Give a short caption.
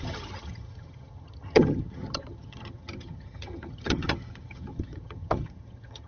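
Knocks and clunks on an aluminum fishing boat as a landing net and a freshly caught fish are handled aboard.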